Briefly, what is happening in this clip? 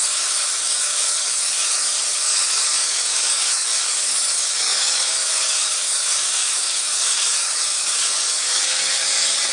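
Electric angle grinder with a sanding disc running steadily while sanding wood: a constant hiss of the abrasive on the wood over the motor's whine, whose pitch wavers slightly as the disc is pressed into the work.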